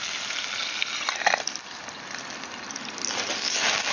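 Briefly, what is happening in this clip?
Hamburger patty sizzling in a hinged hot-sandwich pan over a wood fire, with a few sharp pops.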